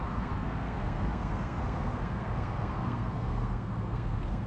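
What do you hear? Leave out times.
Steady road traffic noise heard from the roadside while riding along a city street, with a heavy low rumble throughout.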